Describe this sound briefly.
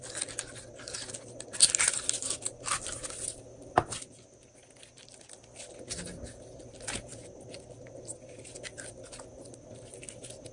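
Glossy slime being worked and squeezed by hand: irregular sticky clicks, crackles and snaps in bunches, with quieter stretches between, over a faint steady hum.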